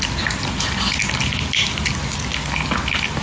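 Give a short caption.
Small dog eating from a bowl: faint, irregular chewing and crunching clicks.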